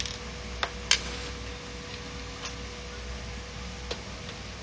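Sharp clicks and knocks of a screwdriver and metal and plastic parts being handled as an HP LaserJet 1010 laser printer is taken apart, the loudest about a second in, over a steady low hum.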